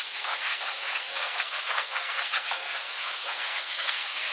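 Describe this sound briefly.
Compressed-air blow gun blasting a steady, loud hiss of air over a freshly rinsed engine bay, blowing the water off.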